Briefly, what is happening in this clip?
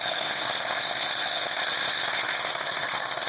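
Ottawa Buzzmaster tree saw's Wisconsin engine running steadily while its circular blade cuts into the base of a tree trunk. The engine note rises and falls slowly.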